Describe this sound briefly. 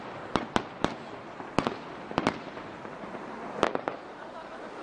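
Starmine fireworks display.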